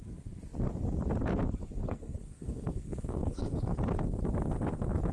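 Wind buffeting the microphone in uneven gusts, a rumbling rush that rises and falls.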